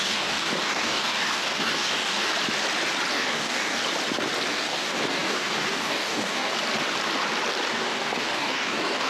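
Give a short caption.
Steady rushing water of a mountain stream.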